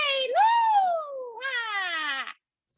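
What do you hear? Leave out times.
A woman's voice giving Peking opera stage speech in a high, stylised delivery: three exclaimed lines with wide swooping pitch.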